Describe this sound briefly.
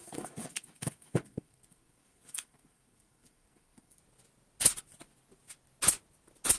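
Pin nailer firing pins into MDF panels.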